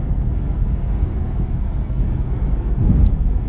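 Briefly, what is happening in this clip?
A car being driven: steady low rumble of road and engine noise.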